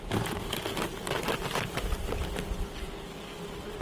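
Honeybees humming steadily at an open hive, with a run of short rustles and light clicks in the first couple of seconds and one more near the end as the canvas cover is peeled back off the frames.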